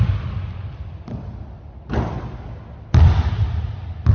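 Basketball bouncing on a hardwood gym floor: about five separate bounces, roughly a second apart, each ringing out in a long hall echo.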